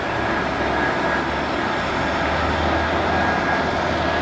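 Boeing 747-400's four jet engines on landing approach: a steady rumble with a thin, steady whine above it.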